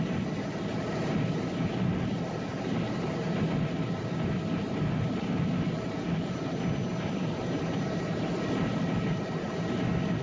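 Helicopter in level flight heard from inside the cabin: a loud, steady rotor and engine drone with a thin constant whine over it.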